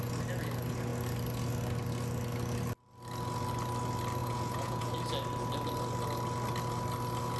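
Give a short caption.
Steady machinery hum of equipment in a missile silo, with several held tones.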